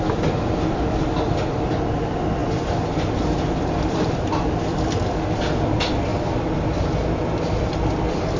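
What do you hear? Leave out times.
Busy seafood-market and eatery din: a steady mix of background crowd chatter with scattered clinks and knocks of dishes and utensils.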